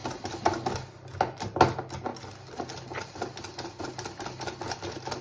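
Wire balloon whisk beaten by hand through thick pastry cream as butter is worked in: rapid, irregular clicking and tapping of the wires against the bowl, sharpest about one and a half seconds in, over a steady low hum.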